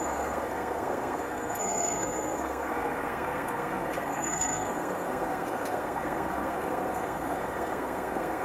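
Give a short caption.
Metal lathe running and cutting a steel shaft: a steady machine drone with several even tones.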